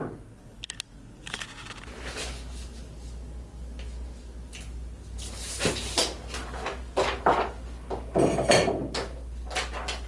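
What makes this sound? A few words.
hand tools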